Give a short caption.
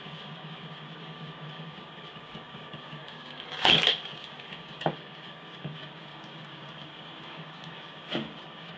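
Homemade cone log splitter.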